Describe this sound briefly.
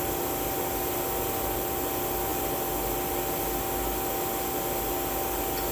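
Steady hum of a large electric motor running, holding two even tones, with a few short metallic clicks and knocks from hand-tool work on it.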